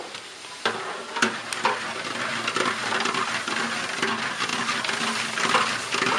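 Soft pattering and scattered light clicks over a steady hiss, as handfuls of cooked rice are pushed by hand off a metal tray into a large cooking pot.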